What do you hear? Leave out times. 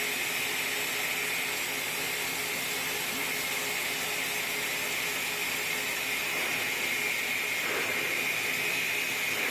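Toshiba TMD 13 CNC vertical boring mill running under power: a steady mechanical whirring hum with a high hiss, like a vacuum cleaner.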